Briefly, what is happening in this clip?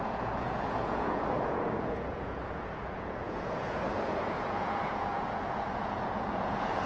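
Lorries and cars passing on a dual carriageway: a steady rush of road traffic that swells and fades several times as vehicles go by.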